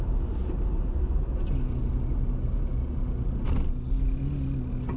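Car driving on a rough road, heard from inside the cabin: steady low engine and road rumble, with a single knock about four seconds in.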